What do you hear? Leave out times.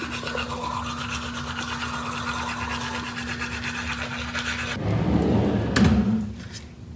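Manual toothbrush scrubbing teeth in quick back-and-forth strokes over a steady low hum.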